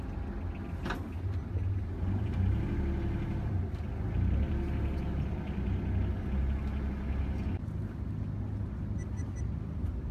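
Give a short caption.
A canal tour boat's motor runs steadily, a low drone.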